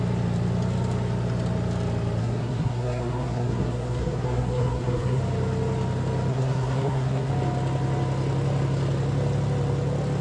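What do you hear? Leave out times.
Rushing stream water.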